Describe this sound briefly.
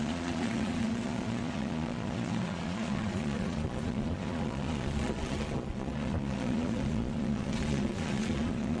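Motorboat engine running steadily on the water.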